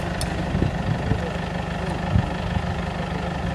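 A steady low engine drone, idling, with a few soft low thumps in the middle.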